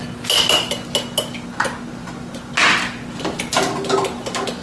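Dishes and kitchenware clinking and knocking as they are handled and moved at a kitchen sink: a few light clicks, the first ones leaving a brief ringing tone, then a louder clunk about three seconds in. A faint steady hum runs underneath.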